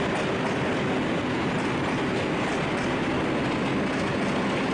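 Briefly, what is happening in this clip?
Freight train of loaded hopper wagons rolling past behind an electric locomotive: steady wheel rumble and clickety-clack over the rail joints, with a low steady hum.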